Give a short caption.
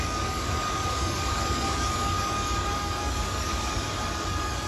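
Airbus A330-300 jet engines running at taxi power.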